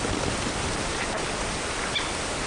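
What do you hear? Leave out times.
Steady hiss of outdoor background noise.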